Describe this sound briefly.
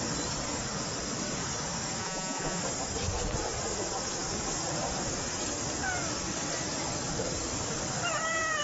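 Cats meowing: a few faint calls.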